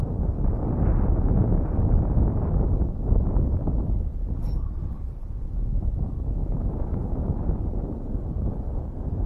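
Wind buffeting the microphone: a loud, steady, low rumble with no letup, and one brief click about four and a half seconds in.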